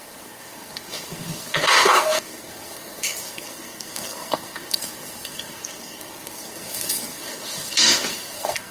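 Chopsticks splitting a soy-marinated soft-boiled egg on rice in a ceramic bowl: two short wet squishes, about one and a half seconds in and about seven and a half seconds in, with faint clicks between them.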